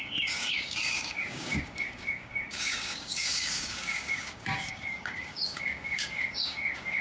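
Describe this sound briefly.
A small bird chirping rapidly and over and over. Several spells of hiss from an aerosol can of lubricant being sprayed onto the rusted valves of a cylinder head.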